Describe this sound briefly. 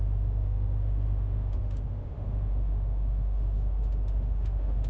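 Steady low drone of a MAN TGX 470 truck's diesel engine and road noise, heard from inside the cab while driving.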